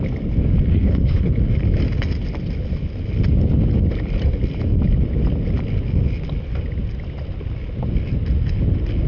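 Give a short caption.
Wind buffeting a chest-mounted action camera's microphone as a bicycle rolls over a bumpy dirt trail, with the tyres' rumble and small knocks and rattles from the bike.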